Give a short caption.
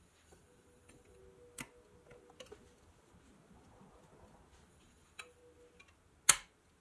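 Light clicks and taps of a metal toy biplane's wing being handled and fitted over the tabs of its metal body.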